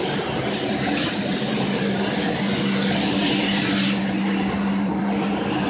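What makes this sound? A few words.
cutting torch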